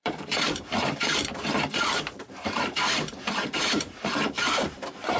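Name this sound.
hand plane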